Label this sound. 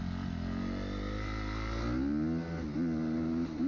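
police siren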